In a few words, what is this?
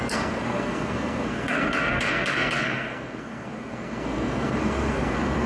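hammer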